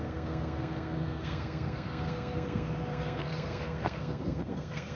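Hitachi Zaxis 350 high-reach demolition excavator's diesel engine running steadily with a steady whine. Several short cracks and crunches come from the primary crusher attachment breaking concrete, the sharpest about four seconds in.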